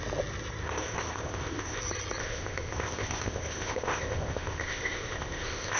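Scattered light clicks, knocks and scuffs of a climber scrambling up bare rock beside a fixed chain, over a faint low rumble.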